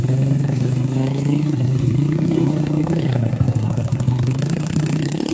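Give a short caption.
Steady high insect drone with a few knocks.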